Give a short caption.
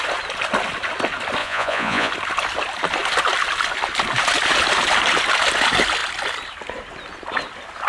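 A Labrador–Belgian Shepherd mix dog splashing and wading about in a shallow stream, water sloshing and splattering around its legs over the trickle of the stream.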